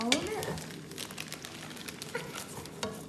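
Plastic spoon stirring marshmallows in a pot of warming bacon grease and cooking oil on a burner, with small clicks of the spoon against the pot over a faint sizzle.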